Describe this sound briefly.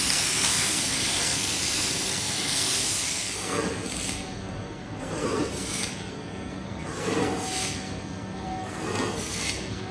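Steady hiss of water spraying during a rug wash.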